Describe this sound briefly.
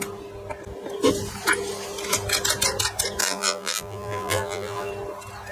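Small metallic clicks and ticks from knobs being pulled off a speaker's metal control panel and the retaining nuts of its potentiometers and jacks being loosened with a wrench and nut driver.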